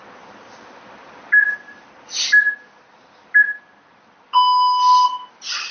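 Gym interval timer counting down the end of an EMOM minute: three short high beeps a second apart, then a longer, lower beep that marks the start of the next round.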